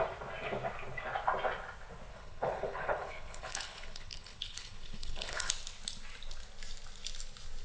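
Someone rummaging through belongings in a room: irregular rustles, small taps and knocks that come and go.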